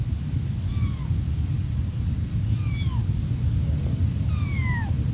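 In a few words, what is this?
kitten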